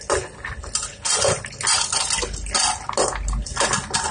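Wet chana dal being tipped and pushed by hand from a steel bowl into an aluminium pressure cooker of masala: a series of soft wet splats, with sharp clinks of the bowl against the cooker's rim.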